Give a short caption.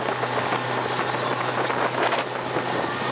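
Speedboat running at speed: a steady low engine drone under the rush of wind on the microphone and water churning along the hull.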